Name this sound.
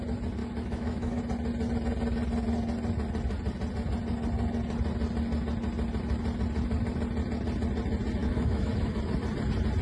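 car engine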